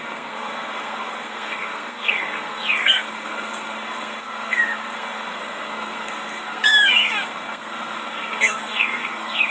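Two-week-old kittens squeaking: about ten short, high mews, each falling in pitch, the loudest about six and a half seconds in, over a steady low hum.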